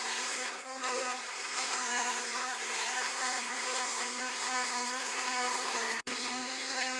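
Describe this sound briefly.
Bravo Prodegy 3030 CNC router's spindle running with its bit cutting a deep profile groove through a wooden board: a loud, steady whine whose pitch wavers slightly as the bit works through the wood.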